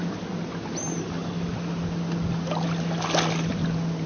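A small fish dropped back into the river, splashing briefly about three seconds in, over a steady low electric hum from the boat's bow-mounted trolling motor.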